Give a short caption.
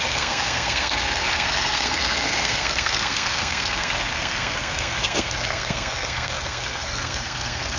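Backyard pondless waterfall.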